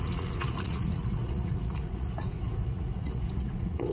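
Yogurt gravy with capsicum and tomato simmering in a pan and stirred with a wooden spatula: a low steady bubbling with a few soft ticks.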